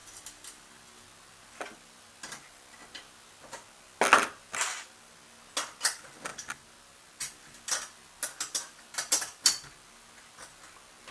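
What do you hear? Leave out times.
Metal plates, threaded rods and nuts of an HHO dry-cell stack clinking and knocking as they are handled and fitted together: irregular light clicks.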